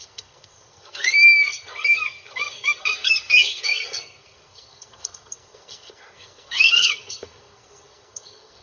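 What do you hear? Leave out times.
A juvenile goshawk and a buzzard in a fight, with loud, sharp calls given in quick series of four or five arched notes, repeated several times.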